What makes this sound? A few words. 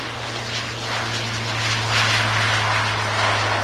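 airplane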